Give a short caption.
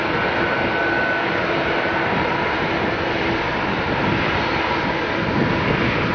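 Airbus A380-800 jet engines running as the airliner rolls along the runway.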